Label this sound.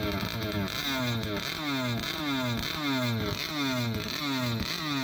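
RC car engine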